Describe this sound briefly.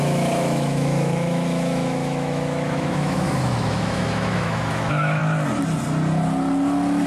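Chevrolet Nova SS's V8 running as the car pulls out onto the road and drives past.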